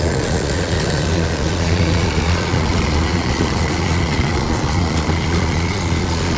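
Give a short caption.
A freight train's covered hopper wagons rolling past on the track, giving a steady rumble of wheels on rails.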